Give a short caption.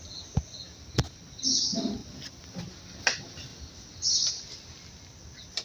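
Outdoor ambience of birds chirping now and then over a steady high insect drone, with scattered clicks and knocks.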